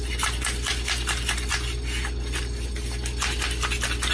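Plunger of a hand-pumped salad dressing mixer being worked up and down in its plastic cup, clicking about four to five times a second as it whips the dressing. A steady low hum runs underneath.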